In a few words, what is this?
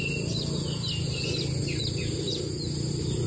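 bird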